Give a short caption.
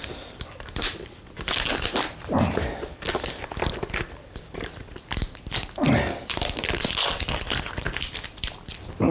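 Adhesive decals being picked and peeled by hand off a plastic football helmet: irregular tearing and crinkling sounds, a dozen or so short ones spread through.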